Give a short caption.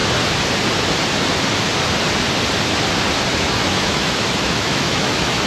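Steady sizzling hiss of spiced masala and potatoes frying in oil in an aluminium kadai while they are stirred together.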